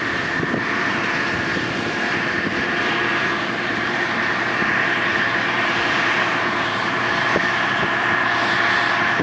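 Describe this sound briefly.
Case IH 2188 Axial-Flow combine harvesting soybeans: its diesel engine and threshing machinery running steadily under load, with a steady high whine over the engine.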